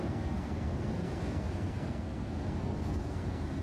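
Train passing close by: a loud, steady low rumble.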